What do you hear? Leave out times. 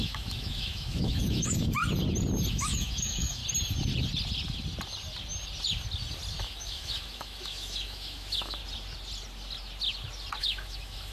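Canine yips and barks: scattered short calls.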